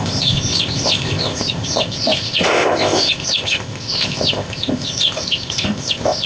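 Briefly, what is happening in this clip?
Chickens clucking.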